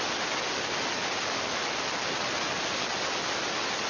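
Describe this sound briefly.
Steady rush of wind over the onboard microphone of an open-wheel race car at speed, with no clear engine note above it.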